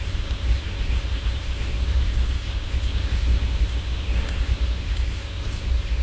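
Steady low electrical hum from the recording setup, with a few faint, sharp clicks scattered through: mouse clicks on the software's jog buttons.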